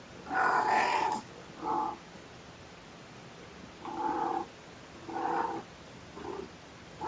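A domestic cat meowing repeatedly: six short calls about a second apart, the first the longest and loudest.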